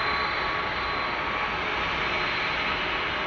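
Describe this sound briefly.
Airbus A330-300's Pratt & Whitney PW4000 turbofans running at low taxi thrust: a steady jet roar with high whining tones.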